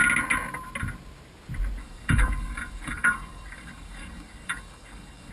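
Several sharp knocks and rattles from the hang glider's aluminium frame and harness gear being handled, picked up through the frame-mounted camera; a loud cluster just after the start, more about two seconds in, and a sharp single knock a second later.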